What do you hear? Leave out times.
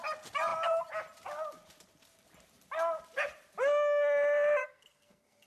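Beagles baying on the trail of a wounded rabbit that has gone under a building. A quick run of barks.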